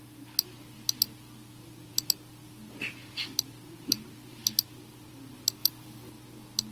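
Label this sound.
mouse click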